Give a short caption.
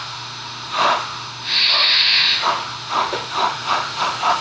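Model steam locomotive sound decoder playing through a small loudspeaker. There are short bursts of steam hiss.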